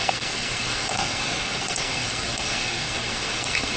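A few faint, sparse clicks from a computer keyboard and mouse while a plus object is entered in the patch, about six in four seconds, over a low steady hum.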